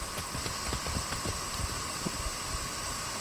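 Horse's hoofbeats on the sand footing of a round pen: irregular low thumps as it moves around, loudest about halfway through, over a steady hum.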